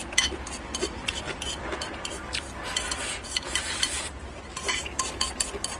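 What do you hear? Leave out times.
Chopsticks scraping and clicking against a plate as the last grains of rice are gathered up: many sharp taps.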